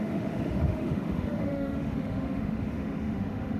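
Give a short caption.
Cat 2C5000 forklift running under load while its hydraulics raise the mast to full height.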